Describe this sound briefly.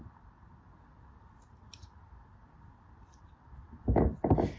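Water beads being handled and pierced with a craft-knife blade over glass trays.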